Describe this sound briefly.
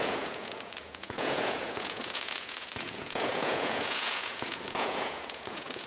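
Aerial fireworks shells bursting overhead.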